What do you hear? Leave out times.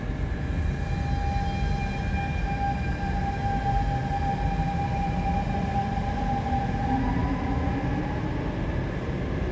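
An SMRT North-South Line metro train pulls out of an underground station, its traction motors whining steadily rising in pitch as it accelerates away over a low rumble.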